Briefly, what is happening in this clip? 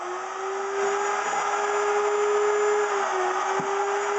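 Router in a router table running with a steady high whine.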